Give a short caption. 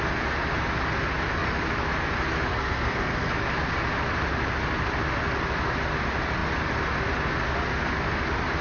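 Steady, loud noise of running machinery with a low hum underneath, unchanging and with no separate knocks or impacts.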